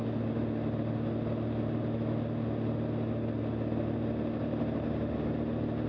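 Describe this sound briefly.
Light aircraft's piston engine and propeller droning steadily inside the cockpit in cruise, a constant hum with two steady low tones over a rushing noise.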